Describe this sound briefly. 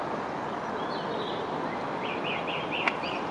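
Small birds chirping and singing in quick short phrases over a steady hiss of outdoor background noise.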